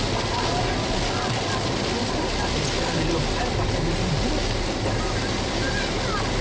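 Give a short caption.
Inside a moving car: steady engine and road noise on a wet road, with the car radio playing voices underneath.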